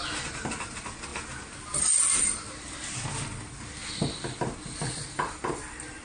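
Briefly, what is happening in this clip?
Cookware clatter.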